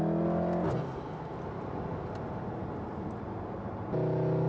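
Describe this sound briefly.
Car engine heard from inside the cabin, pulling up through the gears.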